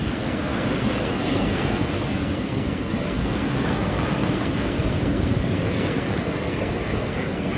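Rough-sea surf breaking and washing up a sandy beach, a steady rush of waves, with wind rumbling on the microphone.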